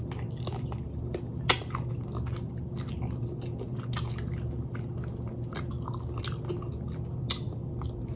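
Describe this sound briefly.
Close-up mouth sounds of a person gnawing and chewing adobo-braised chicken feet.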